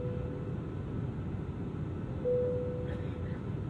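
Airbus A320 cabin chime sounding twice, a single tone each time that rings and fades over about a second, the second coming about two and a half seconds after the first. Both ring over the steady rush of cabin and engine noise in flight. It is the signal ahead of a cabin crew announcement.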